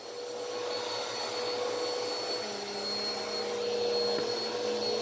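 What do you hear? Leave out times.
Bissell PowerForce upright vacuum cleaner: a few clicks.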